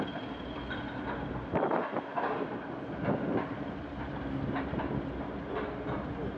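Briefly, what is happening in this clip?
Heavy anchor chain of a large crane ship rattling and clanking link by link as it runs through the hawsepipe, with irregular louder clanks over a steady low hum.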